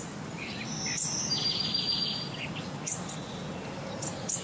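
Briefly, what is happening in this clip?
Birds chirping.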